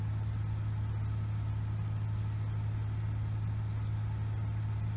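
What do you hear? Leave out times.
Cessna 180 Skywagon's six-cylinder engine and propeller running steadily in flight, heard from inside the cockpit as an even, low drone that stays at one pitch and loudness.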